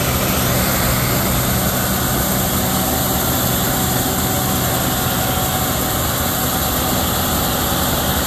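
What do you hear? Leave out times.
International Harvester 1460 Axial-Flow combine running steadily at harvesting speed, a low diesel drone together with the threshing machinery.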